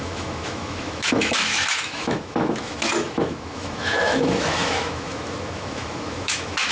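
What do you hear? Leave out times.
Metal bar clamps clicking and knocking as they are set and tightened on a wooden box, over a low steady hum.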